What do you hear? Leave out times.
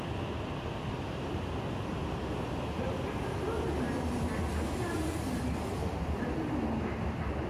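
E8 series Shinkansen train pulling away from a standstill and picking up speed, its running noise growing steadily louder as the cars roll past.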